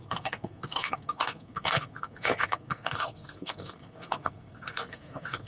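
Paper pages of a disc-bound planner being handled and turned: an irregular string of light rustles and clicks as the sheets move on the binding discs.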